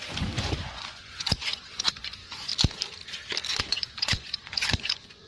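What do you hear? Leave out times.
Branches and foliage being cut back by hand: leaves rustling.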